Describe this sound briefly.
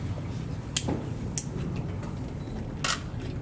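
Six or so sharp, short clicks at uneven intervals over a low, steady background rumble.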